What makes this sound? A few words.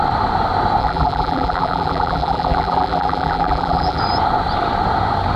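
drone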